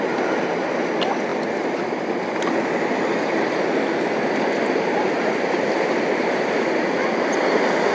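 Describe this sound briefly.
Steady rushing outdoor background noise.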